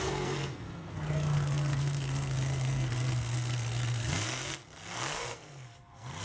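Monster truck engine running loud and steady under power as the truck drives up onto a row of junked cars; about four seconds in the revs drop and swing up and down, with the sound dipping twice.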